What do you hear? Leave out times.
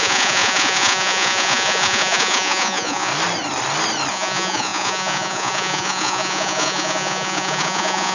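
Drag-racing car engine running loud and steady.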